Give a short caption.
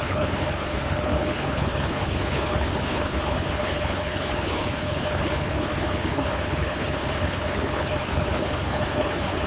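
Engine-driven tree-service machinery, a wood chipper and truck engine, running steadily at constant speed: a continuous drone with a steady whine over it.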